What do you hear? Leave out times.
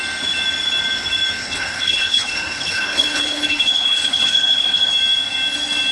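Amtrak bilevel passenger cars rolling slowly past, their wheels squealing on the rails in several thin, steady high tones, some wavering, over the even noise of the wheels rolling.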